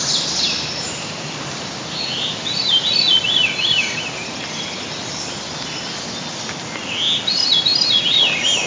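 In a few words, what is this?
veery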